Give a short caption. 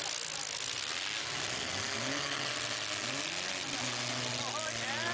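Several compact demolition derby cars' engines revving hard, their pitch rising and falling again and again as they push and ram one another on the dirt track.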